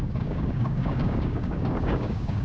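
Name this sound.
roller coaster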